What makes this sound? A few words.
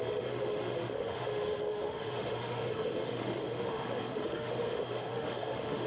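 water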